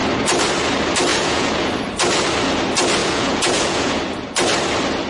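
AR-15-style semi-automatic rifle firing about seven shots at roughly one a second. Each sharp report rings on in the echoing booth of an indoor range.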